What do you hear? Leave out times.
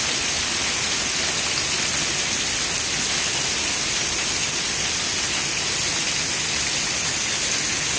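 Heavy hail falling with rain, hailstones pelting the ground in a steady, dense clatter.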